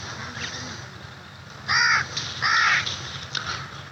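A crow cawing twice, a little under a second apart: two short, harsh calls over a faint outdoor background.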